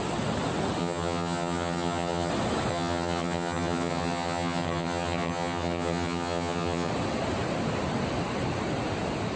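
Fast, silty mountain river rushing over rocks in whitewater rapids: a loud, steady rush of water.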